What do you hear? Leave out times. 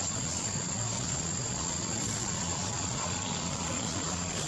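Steady high-pitched drone of forest insects over a low background rumble.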